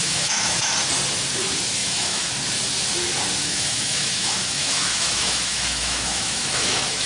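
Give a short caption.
Steady background hiss with a handful of small, sharp clicks and taps scattered through it.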